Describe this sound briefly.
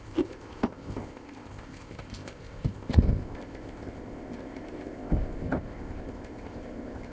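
Heavy rain falling on a car's roof, heard from inside the cabin as a steady patter, with several dull thumps from movement inside the car.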